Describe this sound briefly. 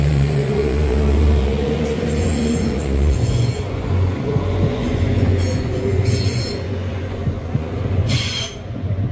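A Northern CAF Civity multiple unit running along the platform close by.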